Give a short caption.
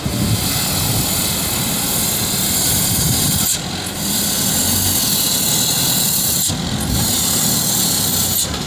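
Loaded light dump truck's engine running as it crawls downhill on a dirt track, under a steady hiss.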